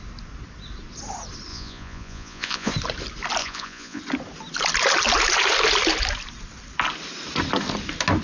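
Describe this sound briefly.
Water splashing and sloshing in irregular bursts as a hooked fish thrashes at the surface while being landed, with a few sharp knocks among it.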